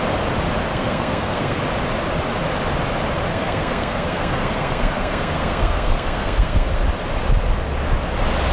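Ocean surf washing steadily, with wind buffeting the microphone in low, uneven gusts from a little past halfway.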